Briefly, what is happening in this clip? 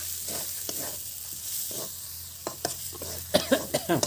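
A metal spatula scraping and knocking against an aluminium kadai, stirring a thick spiced onion-tomato masala that sizzles in hot oil.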